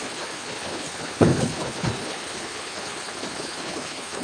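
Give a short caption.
Steady hiss of rain falling, broken about half a dozen times by heavy thuds as oil palm fruit bunches are heaved off carrying poles into a pickup's bed.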